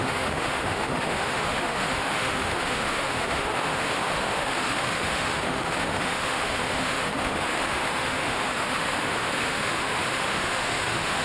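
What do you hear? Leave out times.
Steady, loud rush of wind over the microphone of a GoPro carried on a Hobbyking Bixler RC plane in flight.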